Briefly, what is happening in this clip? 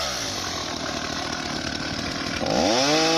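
Vintage Husqvarna 480 CD two-stroke chainsaw, on its original 12-bar-compression engine, cutting alder at high revs. Its note dips and climbs again several times as the throttle is eased and reopened.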